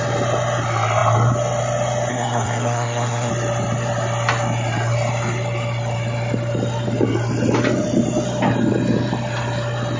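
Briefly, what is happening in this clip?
Diesel engine of a JCB 3DX backhoe loader running steadily while its backhoe works, with a steady whine over the first two-thirds. A few short clatters and knocks come as the bucket dumps soil into a tractor trolley.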